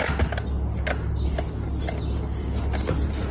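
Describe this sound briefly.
Small clicks and handling noises of wires and a screwdriver being worked inside a tractor's instrument-panel housing.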